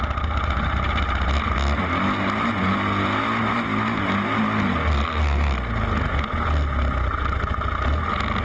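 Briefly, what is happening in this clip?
Quad bike engine running under way across rough sandy ground, loud and muffled with a heavy low rumble.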